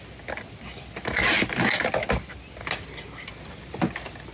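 Kaisercraft sliding paper trimmer: the blade carriage is pushed along its rail, cutting through card in one rasping stroke about a second in, followed by a few sharp clicks.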